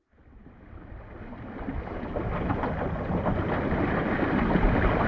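Water lapping and splashing against the hull of a small wooden sailing dinghy under way, a steady wash with many small irregular splashes and wind rumble underneath. The sound cuts out for a moment at the very start and fades back in over the next couple of seconds.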